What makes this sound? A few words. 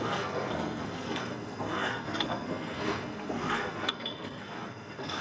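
printing machine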